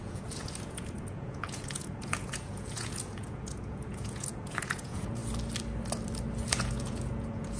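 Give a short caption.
Silicone spatula mixing softened butter and egg yolk in a glass bowl: soft wet squishing with frequent irregular clicks and taps of the spatula against the glass.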